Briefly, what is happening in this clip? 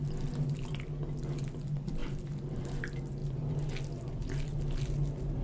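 Close-miked eating by hand: chewing and biting, with wet squishes and sharp clicks as fingers mix basmati rice into oily mutton curry on a steel plate. A steady low hum runs underneath for part of it.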